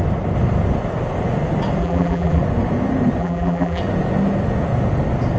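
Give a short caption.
Steady mechanical drone of a dairy barn's large ventilation fans, with a constant low hum, and a few faint clicks here and there.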